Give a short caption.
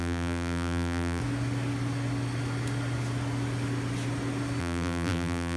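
Commercial kitchen exhaust hood fan running with a steady low hum, joined by a few faint clicks.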